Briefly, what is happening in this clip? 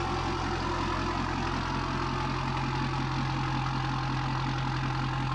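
6.7 L Powerstroke turbo-diesel V8 in a 1980s Ford F-250, heard from the exhaust tip.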